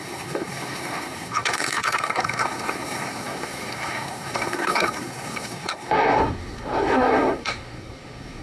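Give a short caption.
Hard plastic drill housing parts being handled and fitted together over a wooden workbench.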